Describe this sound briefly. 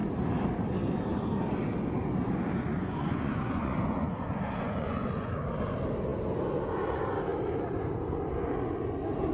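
Aermacchi MB-339 jet trainers of the Frecce Tricolori flying a display, their Rolls-Royce Viper turbojets making a loud, continuous roar. The roar swells and sweeps slowly up and down in pitch as the jets manoeuvre past.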